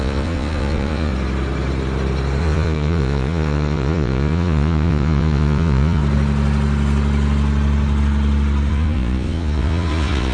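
A large engine idling steadily, its tone shifting slightly about two and a half seconds in.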